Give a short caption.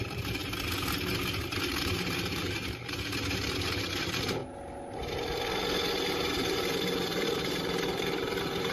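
Wood lathe spinning a segmented, multi-coloured wood bowl blank while a gouge cuts into it: a rough, steady scraping and rubbing of the tool on the wood.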